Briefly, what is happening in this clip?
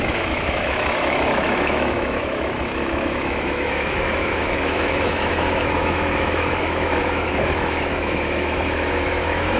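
Enduro motorcycle engine running as the bike is ridden, the throttle opening and closing.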